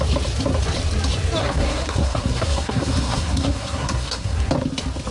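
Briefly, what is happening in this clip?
Egg frying and sizzling in a steel wok while a metal ladle stirs and scrapes it, with many short clinks of metal on metal.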